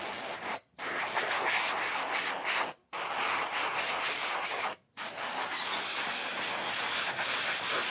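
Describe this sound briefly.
Hand sanding: sandpaper rubbing over a wooden figure, a continuous scratchy rasp broken by several brief dropouts.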